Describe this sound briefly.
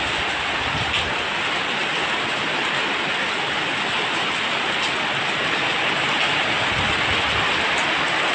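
Heavy rain falling steadily and splashing on wet ground in a downpour with strong wind. A few low thumps break through.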